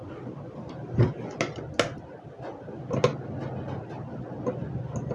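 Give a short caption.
Pliers and a screwdriver clicking and knocking against the metal parts of a blender as a part is worked loose from the motor shaft.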